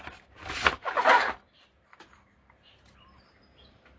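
Plastic suction cup mount rubbing and scraping against its moulded packaging tray as it is pulled out and handled: two rough bursts in the first second and a half, then a single light click.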